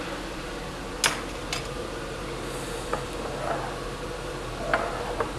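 Steady sizzle of chopped onions and bell peppers frying in a cast-iron skillet, with a few light knocks and clinks of kitchen utensils, the sharpest a little over half a second in.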